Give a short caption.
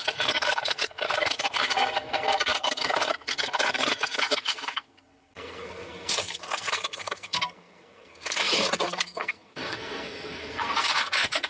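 Hollow plastic toy cars cracking and crunching as a vehicle tire rolls over them on grit.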